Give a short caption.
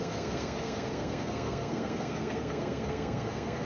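Steady running noise of a passenger train heard from on board: wheels rolling on the rails and the car's movement, continuous and loud.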